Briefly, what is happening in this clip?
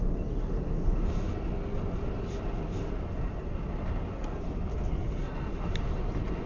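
Inside an R188 subway car of the 7 train running along the track: a steady low rumble of wheels on rails, with a few faint clicks.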